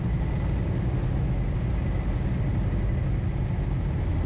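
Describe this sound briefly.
1947 Aeronca Champ's air-cooled flat-four engine and propeller running steadily at low throttle on a landing approach, heard from the cockpit.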